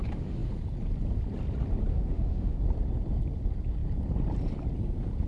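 Strong wind buffeting the microphone in a steady low rumble, with choppy water slapping against a kayak's hull.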